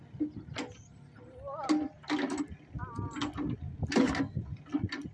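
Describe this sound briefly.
Yanmar mini excavator's engine running as it digs and moves its arm and bucket, with an uneven low rumble throughout.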